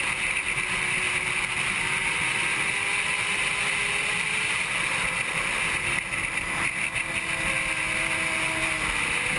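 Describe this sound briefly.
2007 Honda CBR600RR's inline-four engine at racing revs, its pitch climbing and dropping back again and again with throttle and gear changes, over a steady rush of wind.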